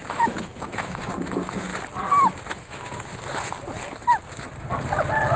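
Young puppies squeaking while they nurse: short high squeaks that rise and fall, about every second or two, over the rustle of the litter moving on a tarp and dry leaves. A longer call holding several tones comes near the end.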